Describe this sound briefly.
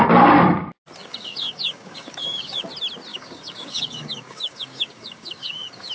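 A string of different animal and bird calls.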